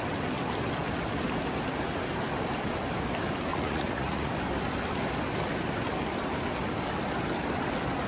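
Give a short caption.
Lidder river gushing over and around boulders in shallow rapids: a steady, unbroken rush of white water.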